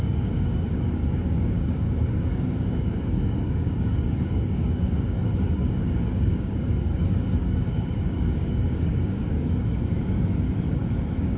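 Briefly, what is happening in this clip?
Steady low rumble of engine and airflow noise inside an Airbus A330-300's cabin in flight, with faint high whining tones drifting above it.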